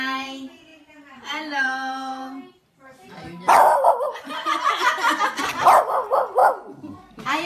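A small long-haired dog barking and yowling with its head thrown back, a loud rapid run of calls from about three and a half seconds in that lasts some three seconds. Before that come two long, drawn-out held vocal notes.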